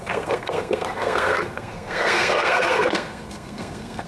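Clicks and knocks of a tool working at the hex screws of a plastic engine cover, followed about two seconds in by a louder scraping, rushing noise that lasts about a second.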